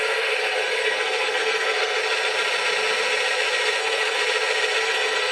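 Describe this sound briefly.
Steady whine and gear noise of the electric drive motors and gearboxes of radio-controlled scale construction models.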